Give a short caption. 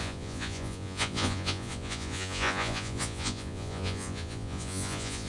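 Burning firewood crackling, with irregular sharp pops and snaps scattered over a steady low background.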